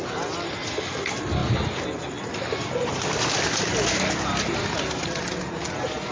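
Domestic pigeons cooing, low and intermittent, with faint clicks and rustles as a pigeon is handled.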